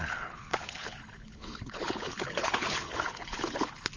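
A hooked speckled trout thrashing at the surface beside a kayak: a choppy run of short, sharp water splashes.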